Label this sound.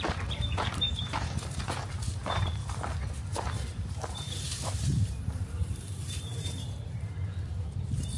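footsteps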